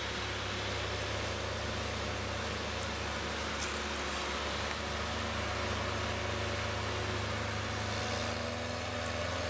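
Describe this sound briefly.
Claas Jaguar 970 forage harvester with its Orbis 750 maize header chopping maize under load, with the tractor hauling the trailer alongside: a steady heavy drone with a constant hum.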